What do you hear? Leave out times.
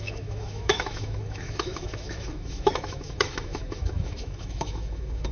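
Sharp smacks of a small rubber handball struck by hand and rebounding off a concrete frontón wall and floor during a rally, a series of irregularly spaced hits.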